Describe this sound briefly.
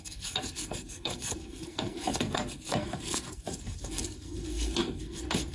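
A cloth rubbing and wiping over a Mazda MX-5's rear brake caliper piston and body, mixed with many small scattered clicks and taps of the metal parts being handled.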